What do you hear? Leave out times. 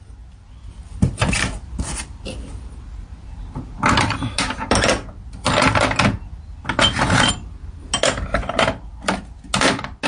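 Tools and stored gear being handled and moved about.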